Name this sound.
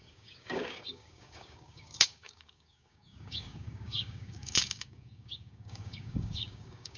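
hand slap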